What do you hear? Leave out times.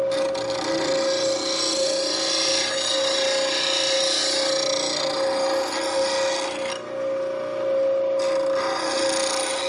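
Bench grinder running with a steady hum while a steel bowl gouge is ground freehand against its wheel.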